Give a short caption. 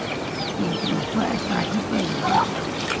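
Domestic chickens calling: a run of short, high, falling peeps.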